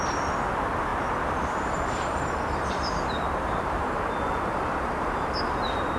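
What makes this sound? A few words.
birds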